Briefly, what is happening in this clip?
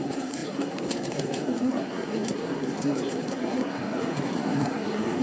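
Doves cooing in the background, with faint ticks from hands tying string around a plastic-wrapped air layer.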